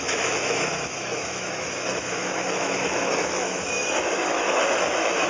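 Motorcycle engines revving as the bikes circle inside a steel-mesh globe of death, the pitch wavering with the throttle and growing louder about four seconds in.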